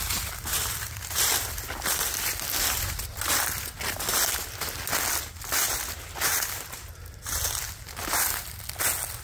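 Footsteps through dry fallen leaves on a forest floor, a steady walking pace of about two crunching steps a second.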